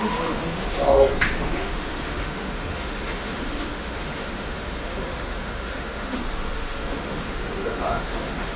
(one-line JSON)
{"title": "cologne, ubierring, kopiergeschaeft", "date": "2008-07-15 00:07:00", "description": "mittags im kopierladen, maschinen und lüftungsgeräusche, koelsche kundengespräche\nsoundmap nrw:\nsocial ambiences/ listen to the people - in & outdoor nearfield recordings", "latitude": "50.92", "longitude": "6.96", "altitude": "55", "timezone": "Europe/Berlin"}